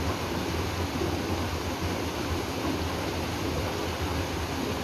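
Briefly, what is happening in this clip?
Shallow mountain stream rushing over boulders and small cascades, a steady loud noise of running water.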